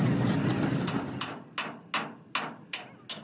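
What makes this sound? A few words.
hammer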